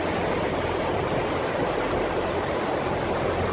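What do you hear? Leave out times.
Swollen snowmelt river running fast through whitewater rapids over stones: a loud, steady rush of water.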